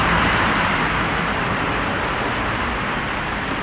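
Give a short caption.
Rain falling on a city street, with cars passing on the wet road.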